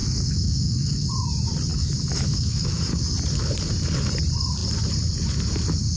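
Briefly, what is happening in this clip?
Steady high-pitched insect chorus, with footsteps crunching on dry leaf litter now and then.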